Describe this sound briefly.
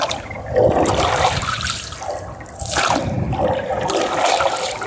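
Single-blade paddle stroking through lake water beside a paddleboard.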